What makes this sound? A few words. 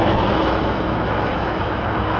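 road traffic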